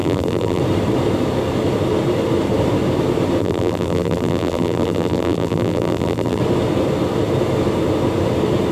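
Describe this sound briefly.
Hotpoint Ultima S-Line tumble dryer running, a steady, even drone from its motor and turning drum.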